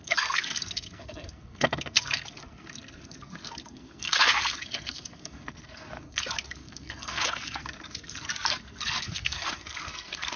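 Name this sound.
water splashing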